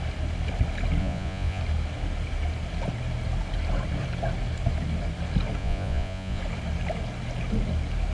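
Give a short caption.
Underwater ambience picked up by a GoPro inside its waterproof housing: a steady low rumble with a few faint scattered clicks.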